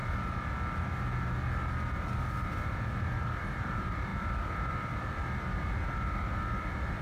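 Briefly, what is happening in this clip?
Steady low hum with a faint, constant high whine and a few faint ticks.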